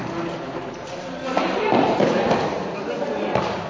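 Indistinct voices talking in the background, broken by a few sharp knocks: two close together about two seconds in and one more near the end.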